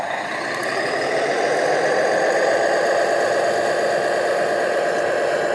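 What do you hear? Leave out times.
Radio-controlled model bulldozer running, with a steady mechanical whine from its drive.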